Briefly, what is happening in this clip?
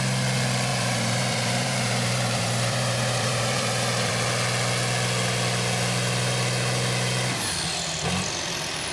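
Farm tractor engine, a green-and-yellow John Deere, running hard at a steady pitch while it drags a weight-transfer pulling sled.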